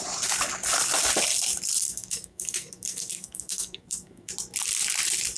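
Food packaging being handled: a cardboard box rustling and plastic-wrapped pastry pouches inside it crinkling in irregular bursts as one is pulled out.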